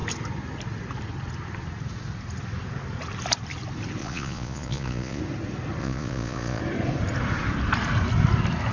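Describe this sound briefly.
Hands sloshing and splashing in shallow muddy water while feeling for fish.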